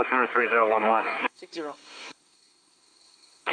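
Air traffic control radio speech through the aircraft's headset audio, cut off by a short burst from a second voice. After that comes about a second and a half of quiet before another radio call starts near the end.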